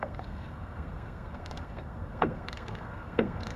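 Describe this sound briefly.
Hand ratchet with a socket working a 10 mm hex plug on a transfer case.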